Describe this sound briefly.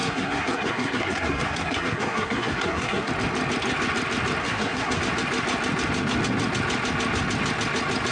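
Two-wheel walking tractor engine idling steadily.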